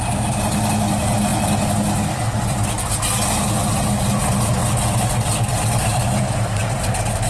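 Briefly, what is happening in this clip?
Classic Dodge Challenger R/T's V8 idling steadily through its dual exhausts.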